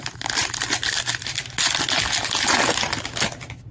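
Crinkling of a trading-card pack wrapper as it is torn open and handled, a dense crackle that is loudest in the second half.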